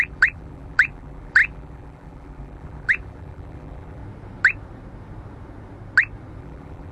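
Uniden R3 radar detector sounding its Ka-band alert: short rising chirps, rapid for the first half-second, then slowing to single chirps about a second and a half apart as the radar signal weakens. Low road noise inside the car cabin underneath.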